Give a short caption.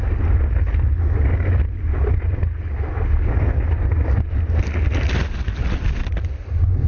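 Surfboard paddling: hands stroking the water and seawater sloshing and splashing against the board, heard close on a water-level microphone with a heavy low rumble of wind and water.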